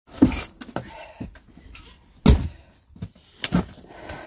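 Pieces of firewood thunking and knocking against each other as they are handled and tossed: three loud thunks, about half a second, two and a half and nearly four seconds in, with smaller knocks between.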